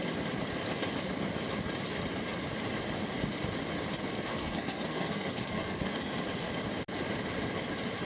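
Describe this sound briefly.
Motorised rail track car (jigger) travelling along the line: its small engine runs steadily under load, mixed with the rumble of its wheels on the rails.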